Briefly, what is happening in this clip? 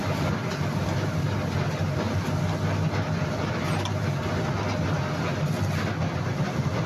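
Steady low drone of running plant machinery at a silo-discharge bagging scale, with granular material pouring through the filling spout into a woven sack.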